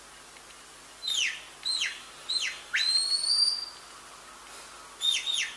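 Sheepdog handler's whistle commands to a working border collie: a run of short, steeply falling whistle notes ending in a longer rising note held high, then the same pattern again near the end.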